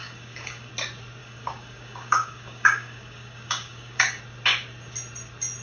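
African grey parrot making a series of about a dozen short, sharp clicks at an uneven pace, louder in the second half, ending with three quick high-pitched chirping clicks.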